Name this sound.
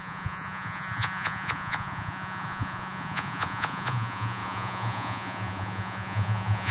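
insect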